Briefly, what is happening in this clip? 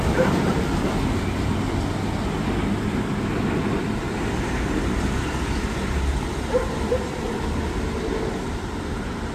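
Steady road traffic noise from cars passing through a city intersection.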